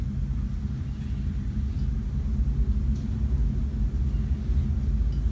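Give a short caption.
A steady low background hum with no distinct events.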